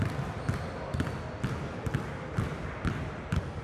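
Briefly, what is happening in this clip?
Basketballs being dribbled on a hardwood gym floor.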